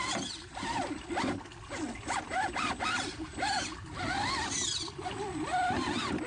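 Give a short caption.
1/10 scale RC crawler's electric motor and geared drivetrain whining, the pitch rising and falling again and again with short bursts of throttle as the truck crawls through branches and over rocks in a creek.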